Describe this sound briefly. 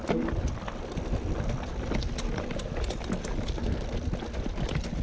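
Mountain bike descending a rough dirt singletrack at speed: wind rushing over the microphone, tyres rolling over dirt and roots, and the bike rattling over bumps with frequent sharp clicks.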